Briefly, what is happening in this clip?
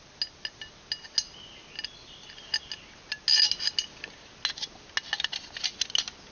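Small hard hand tools clinking and clicking as they are handled, in scattered clusters of light taps with a short ring.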